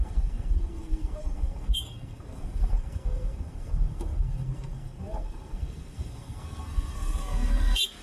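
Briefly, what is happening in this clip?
Low, steady engine and road rumble of a car driving, heard from inside the car.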